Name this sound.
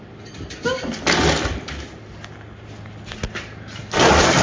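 fox in crate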